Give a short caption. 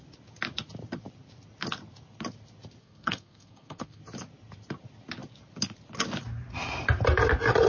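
Oatmeal cookies being broken by hand into a plastic food-chopper bowl, with scattered crisp cracks and crumbling.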